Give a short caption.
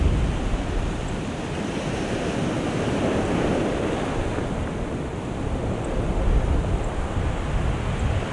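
Heavy hurricane-driven surf breaking and crashing against a concrete seawall, with strong wind buffeting the microphone.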